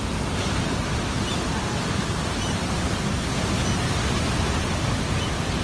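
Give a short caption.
Ocean surf breaking and washing over a rocky shoreline: a continuous, steady rush of waves.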